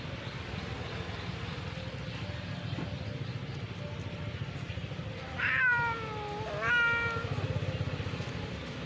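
Orange tabby cat meowing twice, about a second apart, each call falling in pitch, over a steady low background rumble.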